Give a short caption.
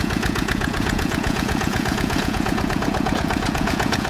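Single-cylinder Yanmar diesel engine of a Quick G 1000 hand tractor running steadily under load while plowing a flooded rice paddy, with an even, rapid firing beat.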